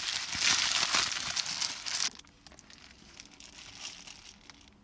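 Paper food wrapping crinkling and rustling, loud and dense for about two seconds, then dropping to soft, scattered rustles.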